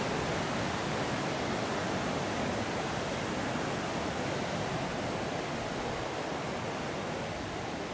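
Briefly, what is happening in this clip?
Ocean surf breaking on a beach: a steady, even rush of waves and whitewater.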